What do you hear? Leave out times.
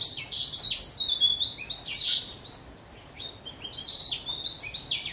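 Young house finch singing: long runs of rapid, high warbled notes that slide up and down, phrase after phrase, with short pauses between phrases.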